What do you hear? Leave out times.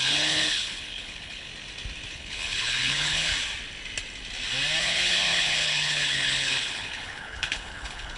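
Chainsaw up in the tree, revved in about five short bursts, each rising and falling in pitch, with the rasp of the chain cutting wood.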